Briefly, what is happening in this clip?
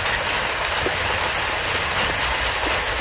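Steady rain falling on foliage, an even hiss.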